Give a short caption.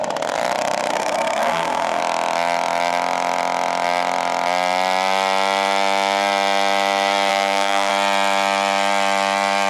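3W-55 single-cylinder two-stroke petrol engine turning the propeller of a 1/5-scale Spitfire model: idling.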